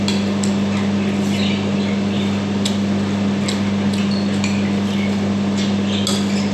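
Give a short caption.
A metal spoon clinks and scrapes against ceramic bowls, along with mouth sounds of eating: chewing and smacking.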